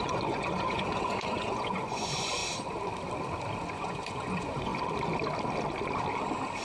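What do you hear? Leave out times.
Underwater sound through a diving camera's housing: a steady hiss and rumble of the water.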